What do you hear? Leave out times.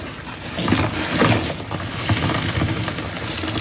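Soft foam sponges full of mouthwash lather squeezed and kneaded by hand in a stainless steel sink: uneven wet squelching of the foam, with liquid splashing and dripping back into the suds and now and then a sharp click.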